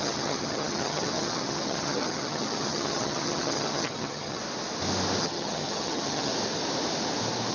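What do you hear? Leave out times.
Steady rush of river water pouring down and flowing past.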